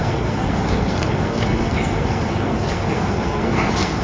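Steady background hiss with a few faint small clicks from a film camera being handled in the hand.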